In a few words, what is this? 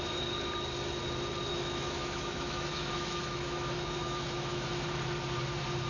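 train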